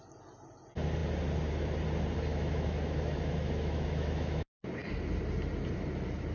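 Idling engine, a loud, steady low hum, starting abruptly about half a second in and cutting out for an instant near the middle.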